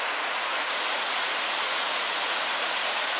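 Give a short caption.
Steady, even hiss-like noise with no distinct sounds standing out.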